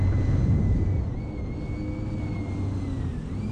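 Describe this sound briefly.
Taiga Orca electric personal watercraft under way: a high electric-motor whine whose pitch dips and recovers over and over as the craft runs over the chop, over a steady rush of wind and spray.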